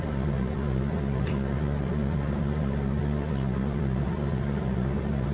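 A steady low mechanical hum with an even fan-like hiss, from a running appliance or fan in the room. Over it come a few faint clicks as nacho chips are picked from the plate, the sharpest about a second in.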